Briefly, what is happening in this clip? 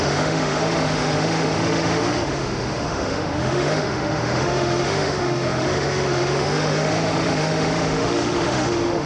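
Steel-block V8 of a dirt late model at racing speed, heard from a camera mounted on the car.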